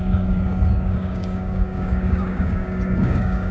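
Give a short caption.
A steady engine drone holding one pitch with overtones, over a low rumble of wind on the microphone.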